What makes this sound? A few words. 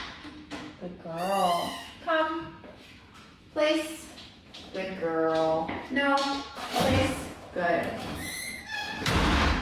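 door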